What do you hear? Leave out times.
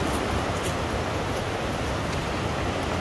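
Steady rushing of water from nearby cascades, an even noise with no let-up.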